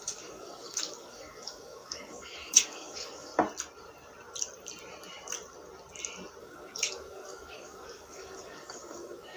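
Eating sounds: fingers picking apart fried tilapia, with wet chewing and lip smacks. A scattering of sharp, moist mouth clicks comes every second or so, the loudest a little under two and a half seconds in.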